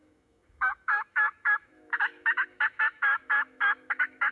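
Turkey call sounding a run of hen yelps, short sharp notes at about four a second, starting about a second in, used to call to hens that are with a tom.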